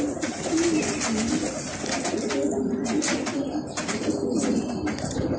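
Domestic pigeons cooing, low warbling calls overlapping one another, with scattered light clicks among them.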